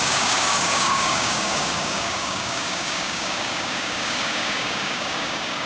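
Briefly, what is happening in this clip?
Lockheed C-130A Hercules' four Allison T56 turboprops droning on a low landing approach.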